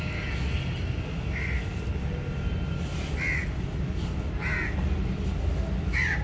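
A bird calling: five short calls about a second and a half apart, each dropping slightly in pitch, the last one the loudest, over a steady low rumble.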